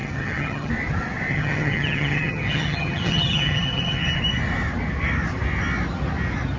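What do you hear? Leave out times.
A flock of birds calling outdoors.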